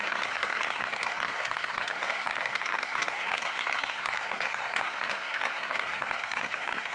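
Crowd applauding, dense and steady clapping from many hands without a break.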